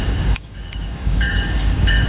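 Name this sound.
train horn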